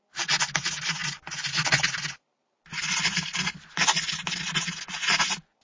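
Writing on paper: two runs of quick scratchy strokes, about two seconds each, separated by a half-second pause and cut off abruptly at the end.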